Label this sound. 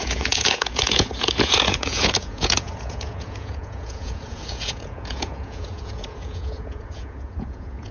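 foil wrapper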